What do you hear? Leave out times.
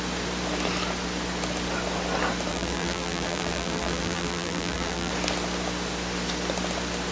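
Steady low hum with a few faint, short scrapes of a small carving knife shaving a bar of Ivory soap.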